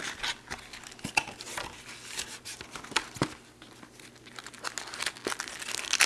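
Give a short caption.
Foil trading-card packs crinkling and rustling as they are pulled out of a cardboard Donruss football hobby box, with scattered clicks and handling noises.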